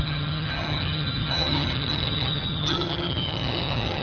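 Jet airliner's engines passing low and loud, a dense noise with a high steady whine that begins to fall in pitch about three seconds in. The sound cuts in abruptly just after the start.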